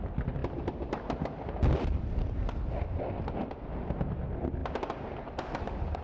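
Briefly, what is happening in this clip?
Heavy, sustained gunfire in a firefight.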